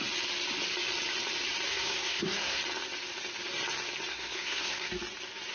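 Cooked chicken bones and skin sizzling steadily in hot oil in an Instant Pot's stainless steel inner pot on the sauté setting. There is a knock at the start and another about two seconds in.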